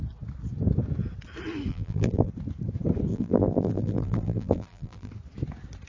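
Horse cantering on sand arena footing, its hoofbeats coming as a rapid run of dull low thuds that grow denser and louder in the middle, then drop away a little before the end.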